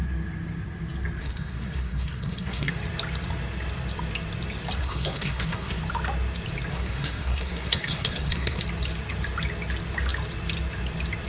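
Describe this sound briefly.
Water running into a kitchen sink while parboiled pork pieces are rinsed by hand, with small drips and splashes throughout. This is the rinse that washes the scum off the pork after preboiling.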